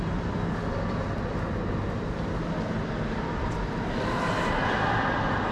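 Steady ambient rumble and hiss of a large industrial hall, with no distinct events; the noise grows a little brighter about four seconds in.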